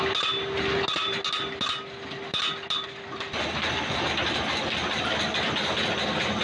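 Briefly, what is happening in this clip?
Belt-driven rice huller machinery running.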